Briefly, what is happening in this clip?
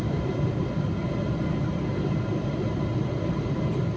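Cabin noise of a Boeing 777-300 heard from beside the wing: a steady low rumble of airflow and its Rolls-Royce Trent 800 engines.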